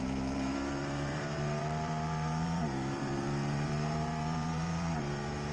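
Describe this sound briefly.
Motorcycle engine at full throttle on a race track.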